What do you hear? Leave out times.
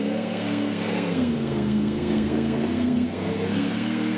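Dodge Ram 1500 pickup's engine revving hard under load as the truck ploughs through deep mud puddles. Its pitch rises and falls with the throttle, over the splash and spray of mud and water.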